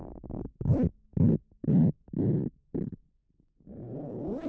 Sound effects > Objects / House appliances
OBJZipr-Contact Mic Zipper of cello case SoAM Sound of Solid and Gaseous Pt 1 Objects
There is one sound of my first test field recording Library "Sound of Solid and Gaseous Pt.1" with Zoom H4e and Contact mic by IO Audio. Wish it will be useful! Record_by_Sound_of_Any_Motion SoAM